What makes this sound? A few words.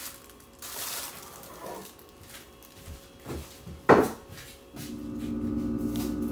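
plastic wrap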